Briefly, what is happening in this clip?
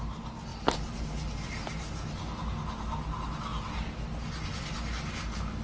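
Manual toothbrush scrubbing teeth, a faint steady scratchy brushing over a low hum.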